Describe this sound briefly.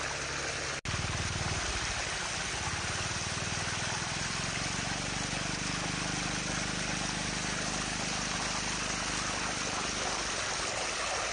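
Water rushing and swirling in a whirlpool vortex as it drains down a hole, a steady gush.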